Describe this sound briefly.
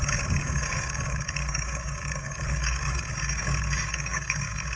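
Fat bike rolling along a packed snow trail, heard as a steady low rumble of the tire and frame through the bike-mounted action camera.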